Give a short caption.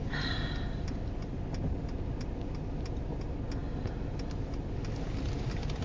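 A car's turn-signal indicator ticks steadily inside the cabin, over the low hum of the car rolling slowly.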